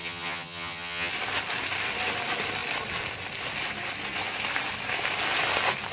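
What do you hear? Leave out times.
Thin plastic bag and plastic glove crinkling and rustling as glitter is squeezed out of the bag into toilet-bowl water, a steady crackling rustle.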